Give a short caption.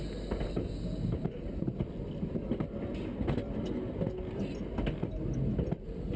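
Nottingham Express Transit tram approaching along the track and passing close by.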